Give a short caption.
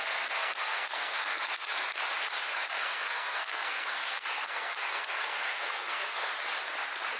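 Audience applauding steadily.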